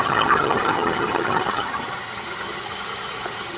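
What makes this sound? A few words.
scuba bubbles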